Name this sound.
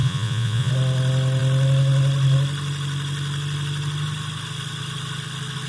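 electric motor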